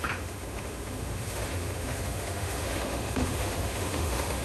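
Jollof rice sizzling in a pot as sliced onions are stirred into it with a wooden spoon, with a steady hiss and two sharp knocks of the spoon against the pot.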